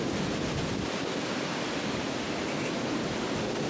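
Steady rushing noise of strong storm wind and rain, with a low rumble of wind on the microphone.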